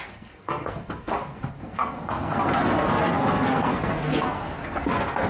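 Horse and pony hooves knocking irregularly on a barn floor as the animals are led, with a stretch of louder rustling noise through the middle.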